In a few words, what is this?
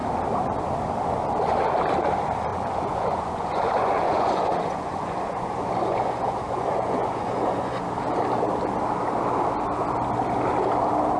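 waves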